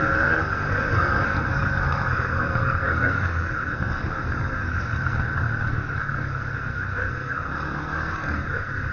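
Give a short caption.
ATV engine running under way on a dirt trail, its pitch rising and falling with the throttle.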